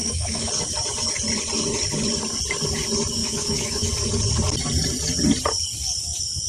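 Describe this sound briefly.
Steady high-pitched chirring of insects in the grass.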